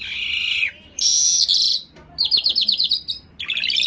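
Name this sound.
songbird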